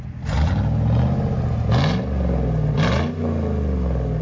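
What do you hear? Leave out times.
GMC Yukon's 5.3-litre V8 through an aftermarket exhaust, heard at the tailpipe: idling steadily.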